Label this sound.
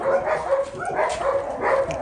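dog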